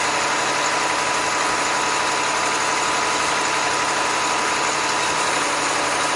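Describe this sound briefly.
Mack concrete pump truck's diesel engine running steadily.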